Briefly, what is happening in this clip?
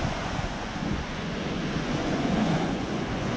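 Small surf breaking and washing up a sandy beach, swelling and easing with each wave, with wind buffeting the microphone.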